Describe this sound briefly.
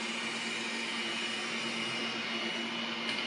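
Robot vacuum cleaner running across a wooden floor: a steady whirring with a low hum and a high whine.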